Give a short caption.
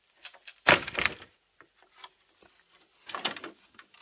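A machete splitting a green bamboo pole lengthwise: a few sharp cracks and knocks.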